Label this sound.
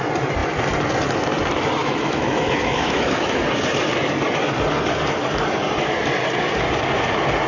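blowtorch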